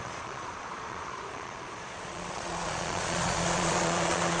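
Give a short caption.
Airbus A380's four Engine Alliance GP7200 turbofans running at low power on the ground, a steady rush with a faint whine that slowly falls in pitch as the jet moves away.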